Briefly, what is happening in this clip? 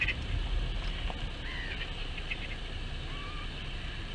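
Birds calling around the lake: scattered short chirps and a few brief gliding calls, over a low wind rumble on the microphone.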